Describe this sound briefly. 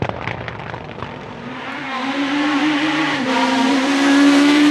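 Rally car engines at full throttle. First a Subaru Impreza Group A's turbocharged flat-four climbs through its gears, its pitch rising and dropping again with each shift.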